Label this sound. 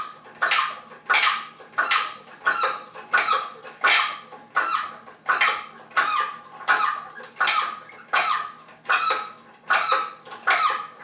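engine hoist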